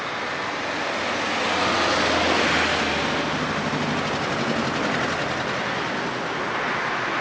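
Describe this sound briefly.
Steady road traffic noise with motor vehicles passing.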